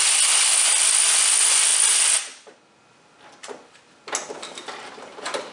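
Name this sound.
power ratchet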